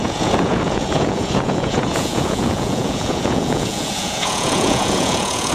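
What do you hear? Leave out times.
JCB 540 Loadall telehandler's diesel engine running as it loads grain.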